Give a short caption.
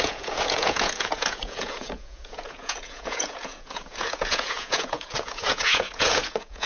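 A cardboard model-kit box being opened and a clear plastic parts tray slid out of it: a continual run of clicks, scrapes and rustles from cardboard and plastic handled close to the microphone.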